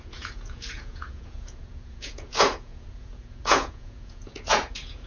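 Fingers poking and pressing glitter-glue slime made with liquid starch: soft wet squelches, then three louder short pops about a second apart as air pockets break in the slime.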